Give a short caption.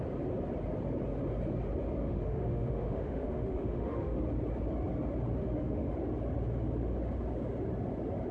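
Washington Metro railcar running between stations, heard from inside the car: a steady rumble of wheels and car noise at an even level.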